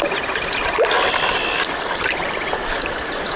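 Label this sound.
animal call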